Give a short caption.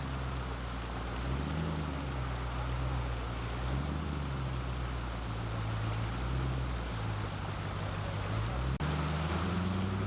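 Land Rover Discovery's V8 engine, with a tuned camshaft, working under load.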